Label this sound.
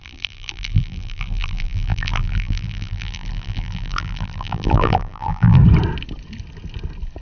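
scuba bubbles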